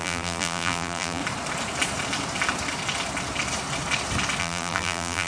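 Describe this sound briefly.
Steady rain, with many small drops ticking on surfaces during a thunderstorm.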